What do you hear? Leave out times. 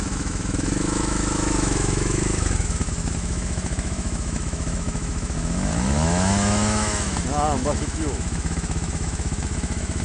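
Trials motorcycle engines: a steady low engine running underneath, with revs swelling up and dropping back several times as a bike works up a climb.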